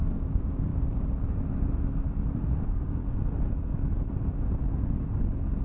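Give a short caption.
Triumph Tiger 800 three-cylinder motorcycle cruising at a steady speed on an open road: heavy wind rush over the microphone with a steady engine hum underneath.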